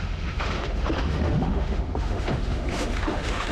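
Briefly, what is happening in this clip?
A pit bull wading and paddling through shallow river water among branches, its body churning the water into irregular splashing and sloshing.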